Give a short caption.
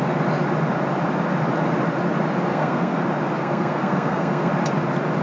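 Steady cabin drone of a Boeing 737-800 in cruise, heard from a window seat: an even rushing noise that holds constant with no change in pitch or level.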